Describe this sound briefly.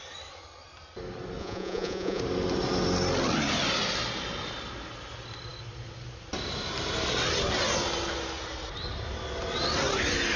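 Traxxas Rustler-based RC drag car's brushless electric motor whining at full throttle in a series of high-speed runs. About seven separate passes, each a high whine that rises in pitch as the car accelerates and falls as it goes by.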